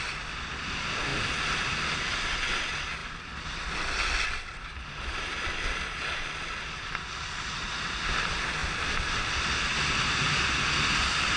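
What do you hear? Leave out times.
Wind rushing over the camera's microphone, with skis hissing over groomed snow on a fast downhill run, swelling and easing with the turns.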